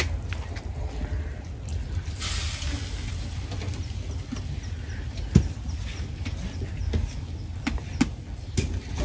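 Pot of noodles boiling on a wood-fired stove: faint scattered pops and crackles over a low rumble, with a short hiss about two seconds in.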